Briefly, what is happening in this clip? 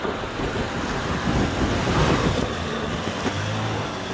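Off-road vehicle's engine running as it crawls a trail obstacle.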